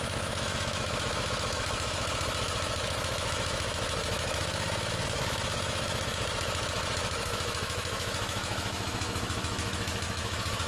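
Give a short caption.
Baja Warrior mini bike's single-cylinder four-stroke engine running at a fast idle on choke.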